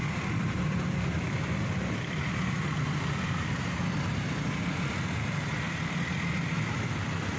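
A small vehicle engine idling steadily close by, giving a continuous low rumble.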